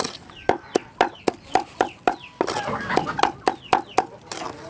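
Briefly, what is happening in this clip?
Meat cleaver chopping snail meat on a round chopping board.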